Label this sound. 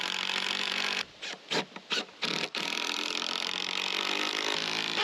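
cordless drill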